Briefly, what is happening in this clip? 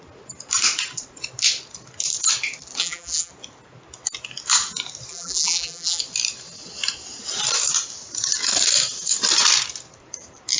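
Protective plastic film being peeled off a graphics card in a string of short, irregular pulls with brief pauses between them.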